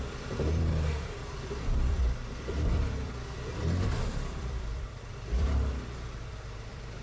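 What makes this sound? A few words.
car engine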